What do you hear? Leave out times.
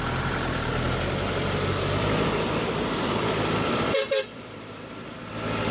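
Motorbike engine running steadily.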